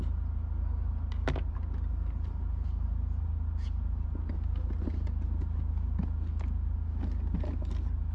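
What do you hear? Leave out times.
Gear knocking and clinking as items are rummaged through in a truck's storage compartment: scattered sharp knocks and clicks.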